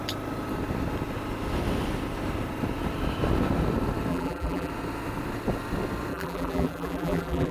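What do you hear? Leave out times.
BMW R1200GSA's boxer-twin engine running steadily at road speed, with wind rushing over the helmet-mounted microphone.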